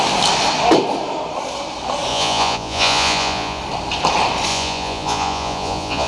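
Ice hockey skates scraping and carving on the ice in short surges. A sharp knock of stick and puck comes about a second in, and another near the end.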